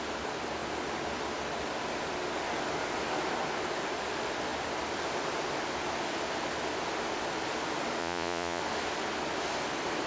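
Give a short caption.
Steady rushing hiss of aquarium aeration, air bubbling up through the tank water.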